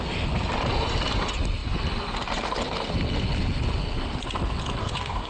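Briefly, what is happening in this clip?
Wind buffeting a handlebar-mounted action camera's microphone over the rumble of mountain bike tyres rolling fast on a dirt trail, with knocks and rattles from the bike over bumps.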